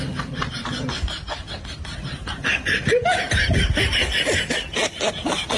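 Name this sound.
laughter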